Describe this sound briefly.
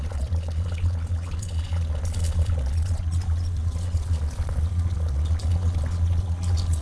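Water running and pouring at a kitchen sink, with a few scattered light knocks, over a low rumbling drone that grows steadily louder.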